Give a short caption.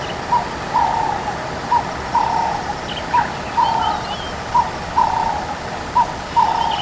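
Burchell's coucal giving its bubbling call: long runs of evenly repeated, hollow hooting notes.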